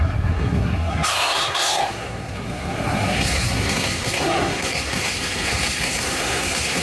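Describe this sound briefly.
Passenger train passing through a station.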